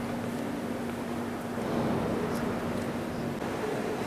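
Steady ambient noise of a large cathedral interior, with a faint steady low hum that fades out near the end.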